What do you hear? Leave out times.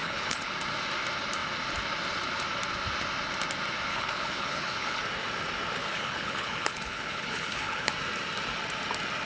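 Canister gas stove burner running under a cooking pot: a steady hiss, with a few faint scattered clicks.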